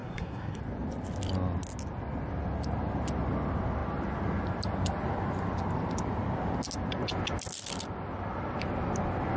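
Small hard pieces (shells, stones and glass pebbles) clicking and scraping against each other as a hand sifts through them in shallow water, over a steady low rushing noise. The clicks come scattered, then in a quick cluster about three-quarters of the way through, the loudest near seven and a half seconds in.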